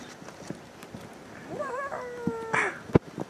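A child's high, drawn-out call about one and a half seconds in, wavering at first and then held, among scattered light knocks and clicks, with one sharp knock near the end.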